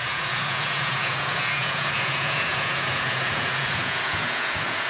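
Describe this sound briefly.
A power tool cutting steel oil-drum metal: a steady harsh cutting noise with a low hum under it.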